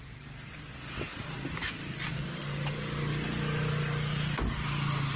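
A car engine idling with a steady low hum that grows louder about halfway through, with a few light handling clicks and one sharp thump near the end.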